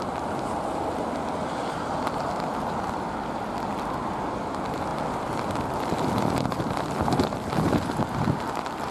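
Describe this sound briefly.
Airbus A380 on final approach, the steady rush of its jet engines mixed with wind buffeting the microphone and rain.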